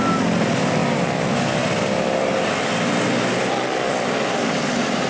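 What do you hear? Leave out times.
Mixed traffic climbing a steep hill: several motorcycle engines and a small diesel dump truck running under load as they go uphill.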